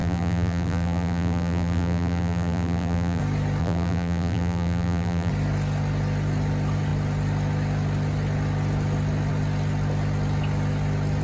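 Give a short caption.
Steady low electric hum of aquarium pumps, with faint water bubbling from the tank's aeration.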